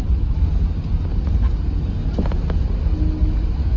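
Steady low rumble in the cabin of an Airbus A380 during its landing roll-out, spoilers raised as the jet slows on the runway. A few light clicks come about halfway through.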